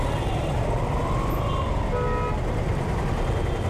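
Jammed city traffic: motorcycle engines idling close by with a heavy low rumble, a vehicle horn honking briefly about halfway, and a faint wailing tone that rises and falls in the first half.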